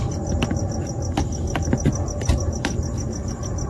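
A handful of sharp, irregular clicks and snaps of the plastic fog-light cutout as it is cut with a razor blade and worked free. Behind it, crickets chirp in a steady, rapid rhythm.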